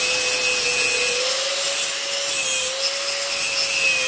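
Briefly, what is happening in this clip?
An angle grinder's abrasive disc cuts a steel blank, its motor tone wavering as the load changes.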